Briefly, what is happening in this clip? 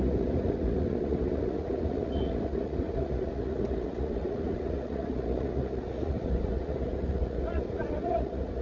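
A car driving slowly in town traffic: steady engine hum and road rumble.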